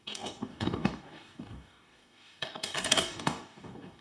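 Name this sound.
metal tubing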